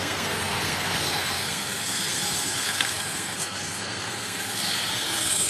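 A lathe spinning a section of bamboo while a hand-held cutting tool shaves it, a steady hiss of cutting. The high hiss grows a little stronger near the end.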